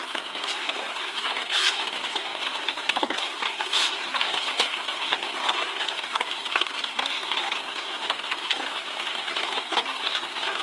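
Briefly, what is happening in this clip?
Steady rain falling, a dense, even patter of countless small drop ticks.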